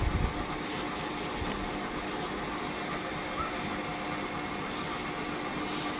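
Smart & Brown toolroom lathe running steadily with its spindle turning, with a low thump shortly after the start.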